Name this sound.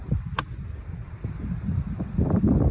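golf club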